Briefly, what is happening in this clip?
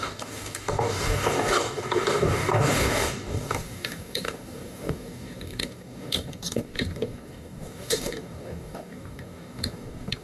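Handling noises from working on a subwoofer's amplifier plate: wires and parts rubbing and scraping, with scattered light clicks and knocks.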